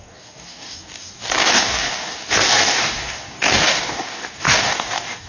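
Four crunching, rustling strokes on dry vegetation, about a second apart, each sharp at the start and trailing off briefly.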